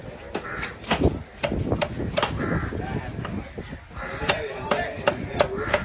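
Heavy cleaver chopping trevally into chunks on a wooden block: repeated sharp knocks, irregularly spaced, about two a second. Crows caw repeatedly over the chopping.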